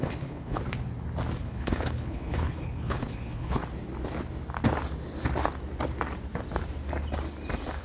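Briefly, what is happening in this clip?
Footsteps of people walking on a dirt and gravel trail, crunching at a walking pace, over a low rumble of wind or handling on the microphone.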